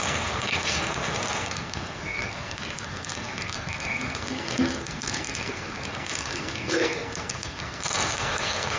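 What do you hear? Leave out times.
Spiced curry gravy boiling hard in a karahi over a wood fire: a dense, crackling bubbling and spitting.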